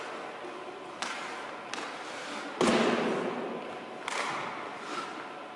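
Hockey goalie's skate blades scraping and cutting the ice in a series of short pushes and stops, each a sharp scrape fading into hiss. About two and a half seconds in comes a loud, heavy thud of the goalie's equipment.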